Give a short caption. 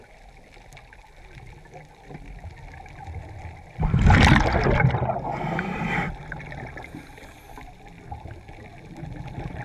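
Scuba regulator exhaust bubbles heard underwater.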